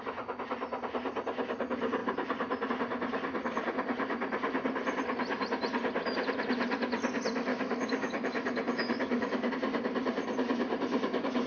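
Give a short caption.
LMS Princess Coronation Class Pacific No. 6233 Duchess of Sutherland, a four-cylinder steam locomotive, working hard up a 1 in 150 gradient. Its chimney gives a rapid, even beat of exhaust that grows steadily louder as it approaches.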